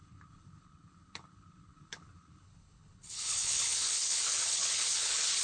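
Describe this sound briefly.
Pieces of steak searing in hot oil in a cast iron skillet.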